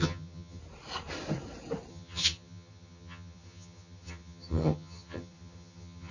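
A thump right at the start, then store-bought slime thickened with clear glue being stretched and kneaded by hand, giving scattered soft squishes and clicks.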